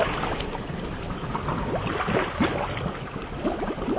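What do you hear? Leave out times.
Lake water lapping and gurgling around a submerged boat trailer, with many small bubbly splashes over a low rumble of wind on the microphone.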